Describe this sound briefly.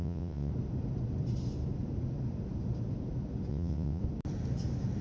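Steady low rumble of an Airbus A380 airliner at cruise, heard from inside the passenger cabin: engine and airflow noise, with a few faint clicks.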